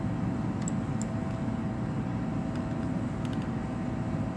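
Steady low background rumble of room or machinery noise with a faint constant hum, and a few faint clicks of a computer mouse as the chart is zoomed.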